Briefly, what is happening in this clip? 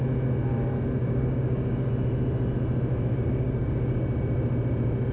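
Diamond DA40 light aircraft's piston engine and propeller at takeoff power, heard inside the cockpit.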